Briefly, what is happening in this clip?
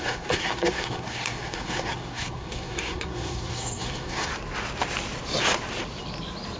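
Plastic drainage pipes and a Y fitting knocking and scraping as they are handled and pushed together. A series of short sharp clicks and knocks.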